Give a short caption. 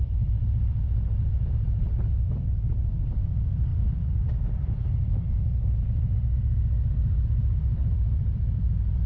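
Touring motorcycle cruising at steady road speed: a constant low engine and road rumble mixed with wind buffeting the microphone.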